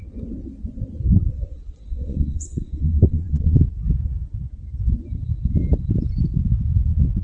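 Gusty low rumble of wind buffeting the microphone outdoors, with faint scattered bird chirps above it.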